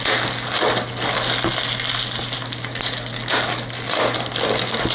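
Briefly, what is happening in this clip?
Topps Chrome trading cards and packs being handled: steady rustling and crinkling with frequent sharp clicks as cards are flipped and snapped against each other.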